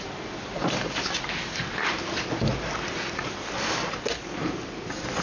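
Handling noise: a few irregular knocks and sharp clicks with some rustling, the loudest a dull thud about two and a half seconds in.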